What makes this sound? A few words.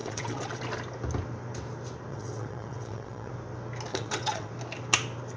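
kitchen knife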